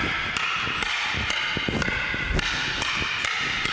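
Rattan arnis sticks clacking against one another in a steady rhythm of sharp strikes, about two to three a second, as two sticks are played against one in a sinawali pattern.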